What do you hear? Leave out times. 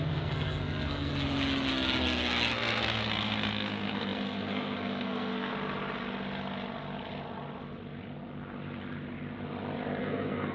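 Piston-engined WWII fighters, a P-51 Mustang and a Spitfire, flying past with their V-12 engines droning.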